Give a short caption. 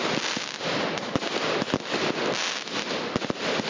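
Professional fireworks display: aerial shells launching and bursting in a dense, unbroken barrage of sharp bangs and pops over a continuous crackling hiss.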